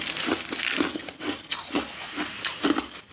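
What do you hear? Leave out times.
Soft shaved ice being bitten and chewed close to the microphone: a rapid run of crisp crunches and squeaky crumpling.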